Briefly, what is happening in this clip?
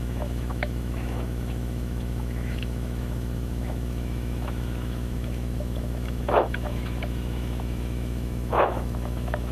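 Mitsubishi Pajero rally car's engine idling steadily, heard from inside the cabin as a constant low hum with a noise haze.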